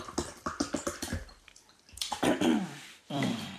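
Close-up wet mouth sounds of chewing a mouthful of fufu with slimy okra soup: a quick run of sticky clicks and squelches in the first second or so. In the middle comes a drawn-out hummed "mm" of enjoyment, the loudest sound, and another short one near the end.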